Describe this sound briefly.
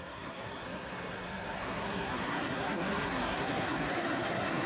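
Norfolk Southern diesel locomotives hauling a double-stack container train grow steadily louder as they approach and pass.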